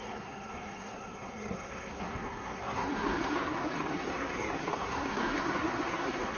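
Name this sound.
cricket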